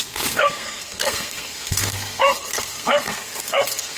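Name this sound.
dog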